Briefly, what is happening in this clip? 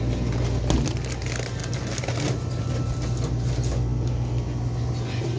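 Supermarket aisle ambience.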